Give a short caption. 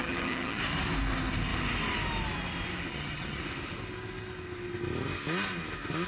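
500 cc Arctic Cat snowmobile engine revving up and down.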